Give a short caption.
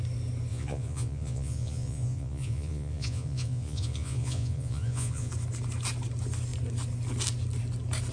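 Week-old French bulldog puppies suckling at their mother: a dense, irregular run of small wet smacking clicks, over a constant low hum.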